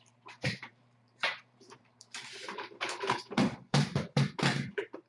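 A cat eating wet food from a metal bowl: wet chewing and smacking clicks, a few spaced ones at first, then a dense run for a couple of seconds, over a steady low hum.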